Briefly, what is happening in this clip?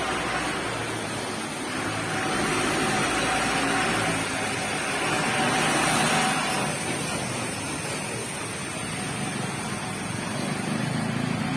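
Street traffic: vehicle engines running and passing.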